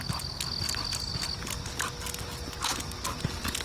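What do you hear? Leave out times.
Footsteps of a person and an Alapaha Blue Blood Bulldog on a leash walking on a concrete sidewalk: an irregular patter of steps and clicks.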